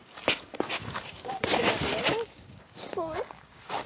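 Feet scuffing and shifting in playground wood-chip mulch, with a few sharp knocks early on. A child's short wordless vocal sounds come in around the middle and again near the end.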